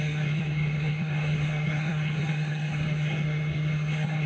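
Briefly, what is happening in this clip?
The rider's own motorcycle engine running at a steady cruise at road speed.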